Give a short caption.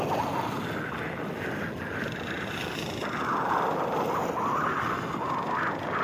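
Wind buffeting the microphone: a steady rushing noise that swells and eases in gusts.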